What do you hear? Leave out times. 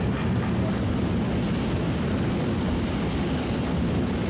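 Freight train hauled by a DB electric locomotive passing through.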